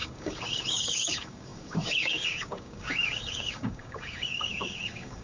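Casting and retrieving with a rod and reel: the line whizzing out on the cast about a second in, then the reel cranked in several short spells with a high whir.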